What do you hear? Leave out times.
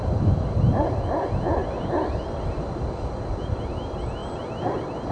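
ChME3 diesel shunting locomotive running at low speed as it approaches, a low rumble underneath.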